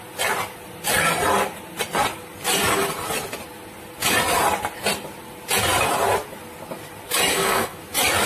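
Steel ladle stirring thick okra and coconut gravy in a pan: irregular scraping strokes against the pan, about one a second.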